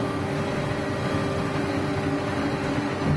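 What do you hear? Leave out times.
Tractor engine running steadily while working a Loewen Honey-Loader to scrape up and load dairy manure.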